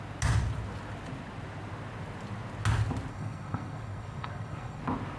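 Two sharp metallic clicks, about two and a half seconds apart, then a couple of fainter ticks, as a wire circlip is worked by hand into the gudgeon-pin groove of a two-stroke scooter piston.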